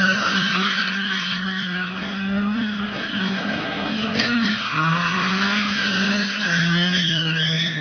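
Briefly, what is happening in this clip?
A car drifting, its tires squealing steadily while the engine is held at high revs that rise and fall.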